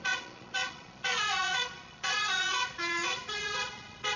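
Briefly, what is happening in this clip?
Bus telolet horns, Basuri multi-tone horns, playing quick tunes of rapidly changing notes.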